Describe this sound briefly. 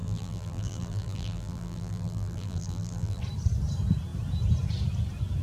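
Small songbirds chirping.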